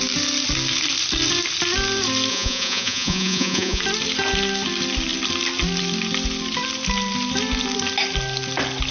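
Curry leaves sizzling in hot oil with mustard and cumin seeds in a frying pan: a spice tempering. The sizzle jumps up as the leaves go in at the start and carries on steadily.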